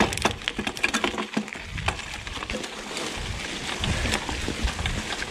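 Cannondale Scalpel mountain bike rolling over wet leaf litter and twigs on a forest track: a rustling of leaves under the tyres with many sharp crackles and snaps, and a low rumble that grows from about one and a half seconds in.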